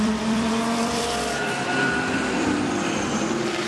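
Race car engine running at speed, a steady sustained note over road and track noise.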